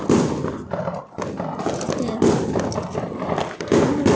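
Firecrackers and fireworks going off in the street: a run of sharp bangs, roughly one a second, with crackling between them.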